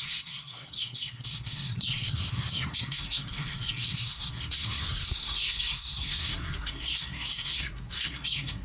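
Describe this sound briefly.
A flock of small cage finches and a budgerigar chirping and twittering continuously, with short wing flutters among the calls.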